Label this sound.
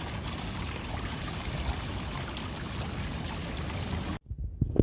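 water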